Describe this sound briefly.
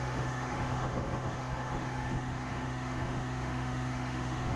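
A 40 hp outboard motor pushing a small fiberglass speedboat along at speed, running at a steady pitch. The rush of wind and water sounds underneath it.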